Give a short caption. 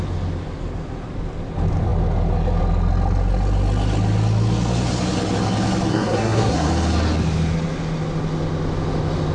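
A 6.7L Cummins turbo-diesel straight-six, heard from inside the cab through a straight-piped 5-inch side-exit exhaust, pulling through the gears of a six-speed manual. Its pitch climbs under load and drops at each of several shifts.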